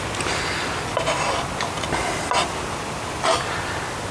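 Small knife dicing a red onion on a wooden cutting board: four separate sharp knocks of the blade against the board, about a second apart.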